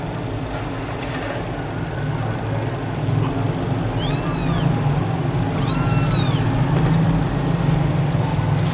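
A kitten meowing twice, high-pitched, arching calls about a second and a half apart, the second a little longer. A steady low hum runs underneath.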